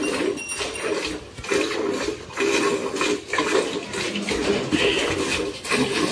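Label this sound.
hand milking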